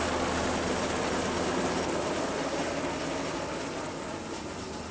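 MH-60R Seahawk helicopter's rotor and twin turboshaft engines running steadily, the sound fading gradually as the helicopter flies away.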